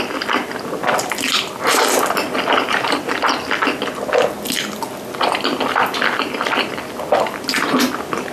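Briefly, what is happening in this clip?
Jjapagetti black-bean noodles being slurped and chewed.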